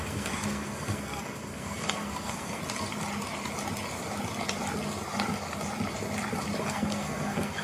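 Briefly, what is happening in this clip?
Hand-cranked metal meat grinder being turned, its auger squeezing soft ice cream through the die plate.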